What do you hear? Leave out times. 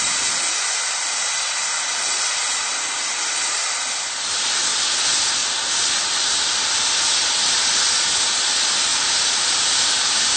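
Steam hissing loudly and steadily from Beyer-Garratt steam locomotive 6029 as it stands at rest venting steam.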